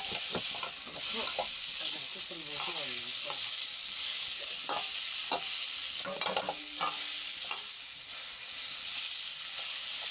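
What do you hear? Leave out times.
Food sizzling and frying in a wok, with a utensil repeatedly knocking and scraping against the pan as it is stirred.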